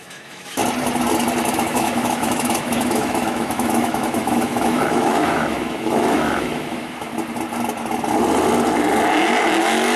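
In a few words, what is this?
race car engine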